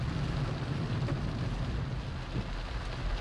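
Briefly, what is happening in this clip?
A car driving through heavy rain: a steady noise of rain on the vehicle and tyres on the wet road, over a low road rumble.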